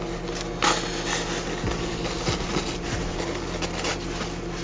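Rustling and crinkling of packing material as a snake shipping box and bag are handled and opened, with one sharp knock about a second in. A steady low hum runs underneath.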